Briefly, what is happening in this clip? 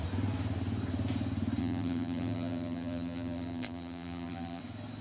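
A motor vehicle engine running steadily and growing fainter.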